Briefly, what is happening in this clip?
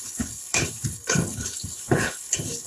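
Diced onions sizzling in oil in a nonstick pan while being stirred with a spatula.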